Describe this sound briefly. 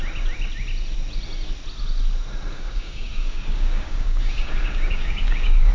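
Birds calling in the woods.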